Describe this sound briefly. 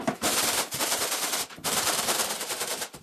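Sped-up rug-cleaning work on a heavily soiled carpet.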